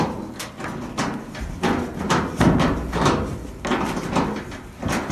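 Irregular knocks and clunks of dryer cabinet panels and parts being handled and fitted back on, with a heavier thump about two and a half seconds in.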